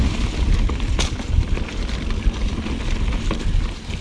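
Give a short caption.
Mountain bike descending a dirt trail: steady wind rush on the microphone with the rumble of the tyres over the ground.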